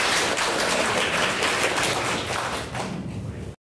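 Audience applauding, a dense patter of many hand claps that cuts off suddenly near the end.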